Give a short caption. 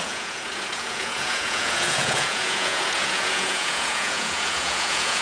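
HO-scale model passenger train running on track: the streamlined diesel locomotive's motor whirring and the Baltimore and Ohio passenger cars' wheels rolling on the rails.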